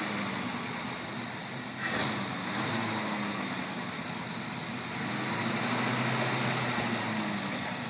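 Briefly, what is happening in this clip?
A 1951 Mercury M1 pickup's original flathead V8 idling, its revs rising and falling gently a few times.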